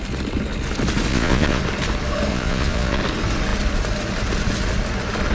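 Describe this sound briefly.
Mountain bike riding fast down a stony dirt trail: wind rumbling over the helmet camera's microphone, with tyre noise and scattered sharp ticks of the bike rattling over stones.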